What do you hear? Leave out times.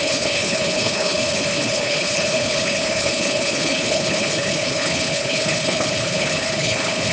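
GEPRC CinePro 4K FPV quadcopter's brushless motors and propellers in flight: a steady high whine over a rush of air noise.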